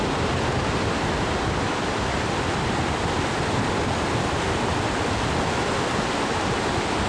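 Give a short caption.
Ocean surf breaking along the beach, a steady, even rush of noise with no single wave standing out.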